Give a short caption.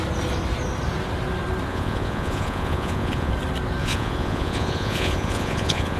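Small fire just lit in dry wood shavings on top of a split birch Swedish fire log, crackling faintly with scattered small clicks as kindling sticks are laid on.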